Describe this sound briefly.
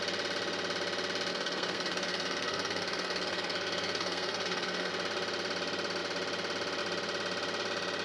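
Steady mechanical hum of a running motor-driven machine, many fixed tones held constant with no change in pitch or level.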